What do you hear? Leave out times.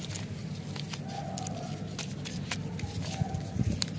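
Wrapped lollipops handled together in the hands: many short crinkles and clicks of the candy wrappers rubbing and knocking against each other.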